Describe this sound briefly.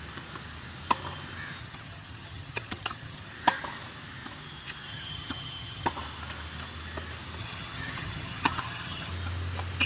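Tennis balls struck by a racket and bouncing on a hard court.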